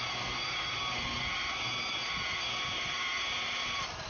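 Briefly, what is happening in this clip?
DeWalt electric rotary buffer with a wool pad, cutting rubbing compound into old car paint in first-stage compounding; its motor gives a steady, high whine.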